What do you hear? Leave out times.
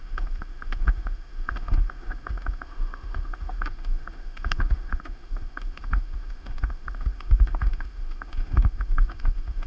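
Mountain bike rattling over a rough forest singletrack: a steady low rumble with frequent irregular knocks and clatters as the wheels hit roots and rocks. It is heard from a camera mounted on the bike, which picks up the frame's vibration.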